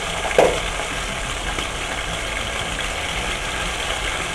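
Chicken breast fillets frying in oil in a saucepan: a steady sizzle, with one short knock about half a second in.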